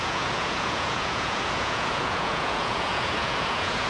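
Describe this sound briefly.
Water pouring over a low river weir, a steady rushing roar with no break.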